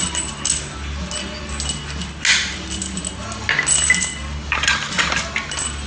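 Loose metal bolts, nuts and washers clinking against one another and the hard floor as they are sorted by hand: irregular light clinks, with one sharper clink about two seconds in. A steady low hum runs underneath.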